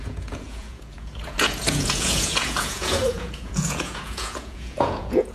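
Wet slurping and squelching mouth sounds of a person biting into and sucking on a large raw shellfish. They come in several spells, the loudest about one and a half seconds in.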